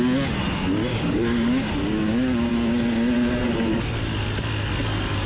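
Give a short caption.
KTM dirt bike engine revving up and down again and again as the rider accelerates, shifts and rolls off around a motocross track.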